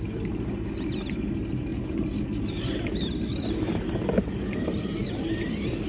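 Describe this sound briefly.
Electric motors and gearboxes of RC rock-crawler trucks whining steadily as they crawl over tree roots and a log.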